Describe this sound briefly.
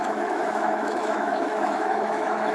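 Electric stick blender running steadily, submerged in thick cold-process soap batter and mixing in mica colourant.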